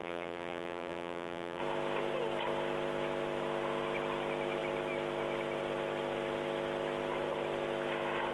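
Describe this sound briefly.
Steady electrical hum running under the outdoor sound of a waterhole webcam. Over it come faint animal calls: a few chirps early on.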